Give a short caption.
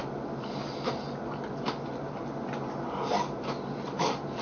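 A person chewing and eating grilled dried hokke (Atka mackerel) and rice, close to the microphone: irregular wet smacks and sharp little clicks scattered through, over a low steady hum.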